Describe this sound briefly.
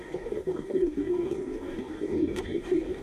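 Underwater water noise picked up by a camera in its waterproof housing: muffled sloshing and gurgling over a steady low hum.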